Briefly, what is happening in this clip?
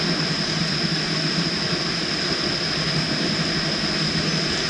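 Steady outdoor summer ambience at a pond: a constant high-pitched insect drone over a faint even hiss.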